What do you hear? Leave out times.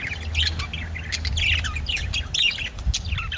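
Several budgerigars chirping and chattering in quick, overlapping calls with sharp squawks mixed in, with no break. A low hum runs underneath.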